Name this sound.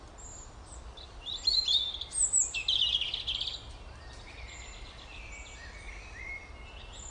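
birds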